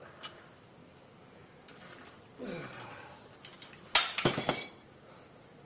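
Cable machine weight stacks clanking down at the end of a set: a quick cluster of metal-on-metal clanks with bright ringing, about three and a half seconds in, the loudest sound. A little earlier, a short falling grunt.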